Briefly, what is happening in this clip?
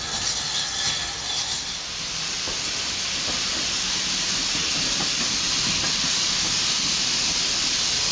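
GWR 57XX pannier tank steam locomotive running past with coaches.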